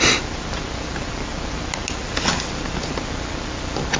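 A short sniff near the start, then two sharp clicks about two seconds in and a few faint ticks, from small hand tools being handled in a quiet room.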